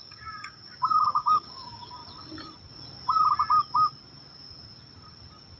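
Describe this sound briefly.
Zebra dove cooing.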